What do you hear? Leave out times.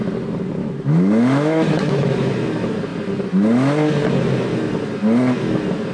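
BMW M2's 3.0-litre twin-turbo inline-six being revved at a standstill: a series of about seven sharp throttle blips.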